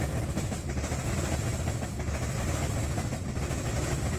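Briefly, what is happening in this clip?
Freight train cars rolling past close by.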